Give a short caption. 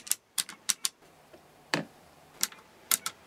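Small metal objects jingling and clinking, with irregular sharp clicks and handling sounds and several louder bursts of jingling.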